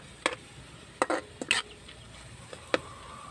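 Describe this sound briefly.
Metal spatula scraping and clinking against an aluminium wok, in irregular strokes, while chopped chicken is stir-fried and turned.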